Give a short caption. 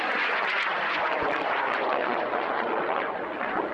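Aerotech M750 high-power rocket motor burning as the rocket climbs.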